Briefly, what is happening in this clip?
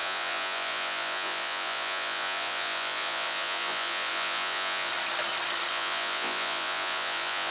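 The four-cylinder Ecotec engine of a 2012 Chevy Equinox idling steadily, with an even hiss.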